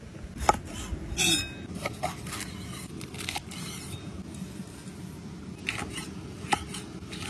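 A cleaver chopping a red pepper on a thick wooden cutting board: a run of sharp, irregular knocks as the blade strikes the wood, over a steady low rushing background.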